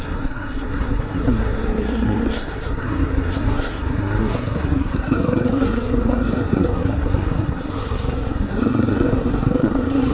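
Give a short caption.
Honda CRF250 single-cylinder motorcycle engine running under way.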